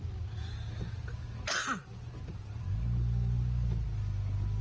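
Car cabin noise while driving: a steady low engine and road rumble that grows louder about three seconds in. A single short cough comes just under two seconds in.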